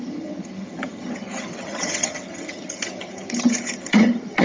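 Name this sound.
stone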